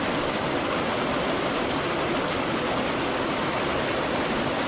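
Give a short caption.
Small waterfall pouring over rocks into a pool: a steady, unbroken rush and splash of falling water.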